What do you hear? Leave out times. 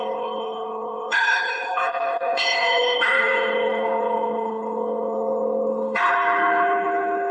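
A row of church bells hung on a steel frame, rung by hand with ropes.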